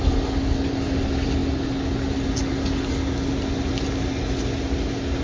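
A steady low hum on one pitch, with a faint rumble beneath it and a few faint clicks.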